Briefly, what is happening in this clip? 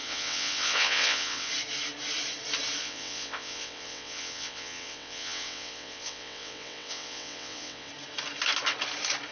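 Thin wood veneer sheet rustling and scraping as it is handled and rubbed down onto a speaker cabinet, in irregular bursts with crisp crackles.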